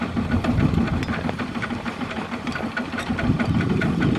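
Single-cylinder diesel engine of a two-wheel walking tractor running with a steady knocking beat. It is working under load as the tractor, hauling a loaded trailer, struggles in a muddy rut, and it grows louder near the end.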